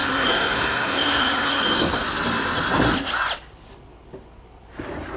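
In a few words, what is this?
power drill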